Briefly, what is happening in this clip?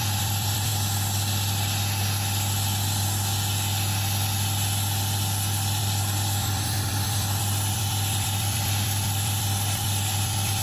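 Pressure washer running steadily with an even, loud hum, its lance jet spraying water onto slate paving slabs. The washer is said to be down on power.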